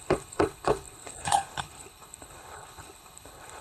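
About six sharp taps in quick succession over the first two seconds: a mesh strainer knocked down onto a coffee filter to shake out wet, washed cucumber seeds.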